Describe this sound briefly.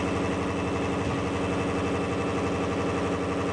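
A diesel fuel injection pump test bench driving a KamAZ high-pressure fuel injection pump, with a steady mechanical hum and whine.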